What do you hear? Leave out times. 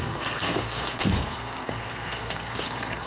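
Hands handling a vinyl LP jacket and its plastic wrapping: soft rustling and a few light taps.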